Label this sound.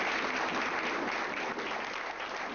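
applause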